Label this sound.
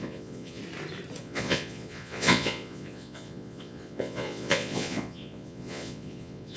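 scraper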